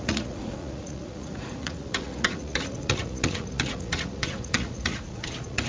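Opossum chewing dry cat food: a run of crisp crunching clicks, about three to four a second, with a gap of about a second early on.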